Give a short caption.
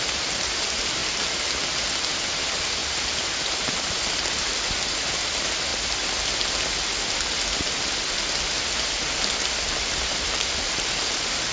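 Steady rain falling on forest foliage: an even hiss of drops with an occasional louder single drop.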